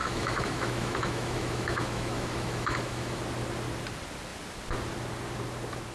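Computer keyboard typing: a few quick keystrokes in the first two seconds, then single key taps near three and five seconds. A faint steady hum stops about four seconds in.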